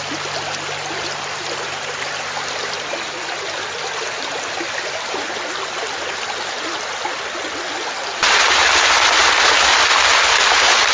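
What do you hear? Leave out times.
Steady rush of water and rain.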